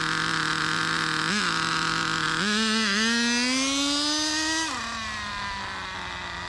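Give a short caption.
Nitro RC car's small glow engine, fitted with a miniature turbo kit, running.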